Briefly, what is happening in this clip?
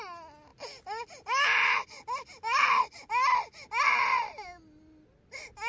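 A young child crying hard: a string of high wails and sobs, some drawn out and some short, with brief catches of breath between them.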